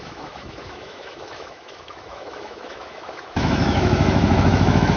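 Low sloshing of floodwater. About three and a half seconds in, it cuts abruptly to a motor vehicle's engine running close by with a fast, steady chug, as the vehicle drives through shallow floodwater.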